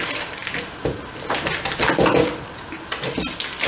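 A spoon stirring and scraping thick cream cheese in a stainless steel mixing bowl, with irregular scrapes and knocks against the metal, loudest a little past halfway. This is the creaming of cream cheese with sugar and spices for a cheesecake filling.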